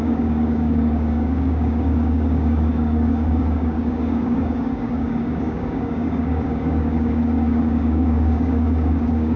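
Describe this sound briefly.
Gyeonggang Line commuter electric multiple unit heard from inside the passenger car at speed: a steady low rumble of wheels on the track with a steady hum over it.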